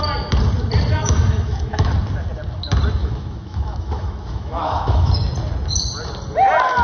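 Basketball dribbled on a hardwood gym floor, a string of bounces through the first half, with short high sneaker squeaks as players cut and stop. A player's voice calls out near the end.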